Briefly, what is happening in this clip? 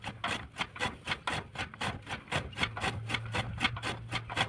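Hand-cranked chaff cutter (fodder chopper) turned by its flywheel.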